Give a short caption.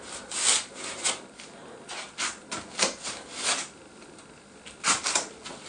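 Soft, irregular rustles and light brushes of a bare foot moving over a rubber exercise mat as the toes pick up and drop small bundles of yarn, some strokes louder than others.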